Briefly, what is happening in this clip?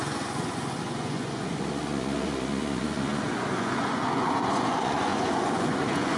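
Road traffic: motor vehicle engines passing by.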